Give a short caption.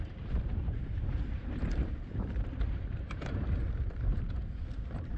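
Mountain bike ridden fast over a rocky dirt singletrack: a steady low rumble of wind buffeting the bike-mounted camera's microphone, broken by frequent sharp clicks and rattles as the tyres and bike go over stones.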